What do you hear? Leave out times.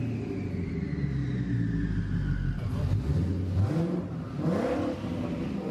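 Twin-turbocharged Ford Coyote 5.0 V8 of a 2019 Mustang GT running on a chassis dyno, with three short throttle blips. A high whine falls away slowly after the first blip.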